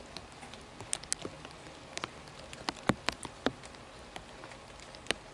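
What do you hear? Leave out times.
Rain falling: many irregular sharp drips and ticks over a steady hiss of rain.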